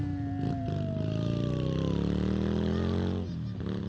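A motorcycle engine running close by, its pitch shifting up and down as it revs, with a slowly falling tone as it moves past and a brief dip about three and a half seconds in.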